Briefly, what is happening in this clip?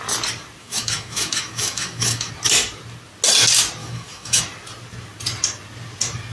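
Tailor's scissors cutting through cloth in a series of short, crisp snips.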